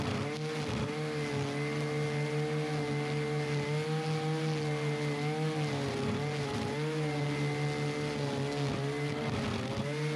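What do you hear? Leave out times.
Echo 2620T two-stroke string trimmer running at high throttle while cutting grass, its engine pitch dipping and recovering several times as the line bites into growth.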